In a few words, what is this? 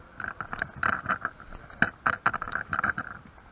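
footsteps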